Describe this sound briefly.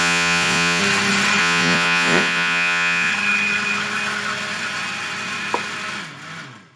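Countertop blender running steadily with a high whine as it blends milk, coffee beans and ice.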